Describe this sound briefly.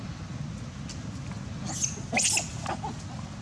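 Young macaques giving short high squeaks as they wrestle and chase.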